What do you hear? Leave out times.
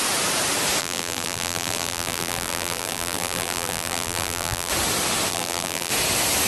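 Steady rushing of Nachi Falls, a tall waterfall pouring down a cliff onto rocks.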